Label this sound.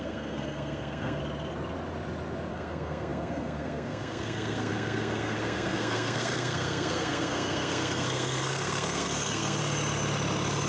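tractor engine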